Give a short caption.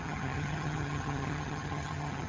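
Fire truck engine running steadily with a low drone.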